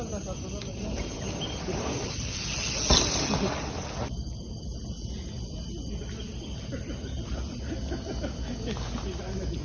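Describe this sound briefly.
Insects droning steadily on one high note, over a low rumble.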